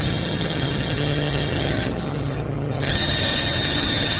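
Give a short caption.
Cordless drill motor running steadily with a whine.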